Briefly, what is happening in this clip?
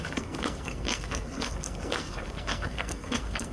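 Biting into fresh Vietnamese spring rolls (rice paper wrapped around crisp lettuce) and chewing them with dense crunching.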